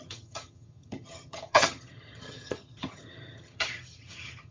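Scattered clicks, taps and light scraping of cardstock and a handheld adhesive dispenser being handled and set down on a stone countertop, with the loudest knocks about one and a half and three and a half seconds in.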